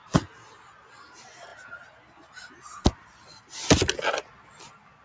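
Handling noise from a phone camera being moved and set down: a few sharp separate knocks, then a louder cluster of bumps and rubbing about three and a half seconds in.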